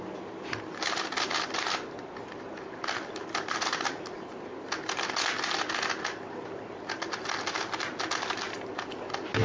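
A 2×2 speed cube being turned fast by hand: four runs of rapid plastic clicking with short pauses between them. About nine and a half seconds in comes a single sharp slap, the hands coming down on a Speed Stacks timer to stop the solve.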